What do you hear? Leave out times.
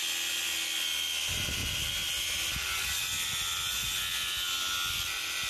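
Angle grinder with a cutting disc cutting through a metal support leg under a boat trailer: a loud, steady grinding screech.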